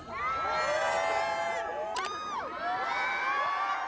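Large festival crowd screaming and cheering, many high voices overlapping at once. About two seconds in, one voice slides up and back down above the rest.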